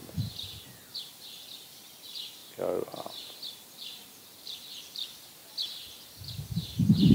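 A small bird chirping over and over, short high chirps a few times a second, faint against a quiet garden. A brief lower sound comes about two and a half seconds in, and a louder low rumble rises near the end.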